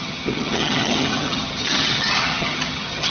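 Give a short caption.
Utility knife trimming peel-and-stick self-adhered flashing tape at a window sill: light scraping and rustling of the tape, with a few sharp clicks.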